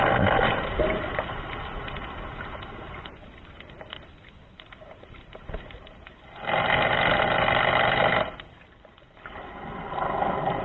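Muffled underwater rushing of water and bubbles, heard through an underwater camera's housing. It swells in spells of a couple of seconds with quieter gaps between: loud at first and fading, rising again for about two seconds around the middle, then returning more softly near the end.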